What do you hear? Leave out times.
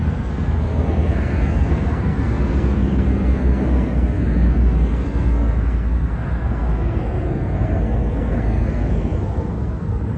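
Road traffic.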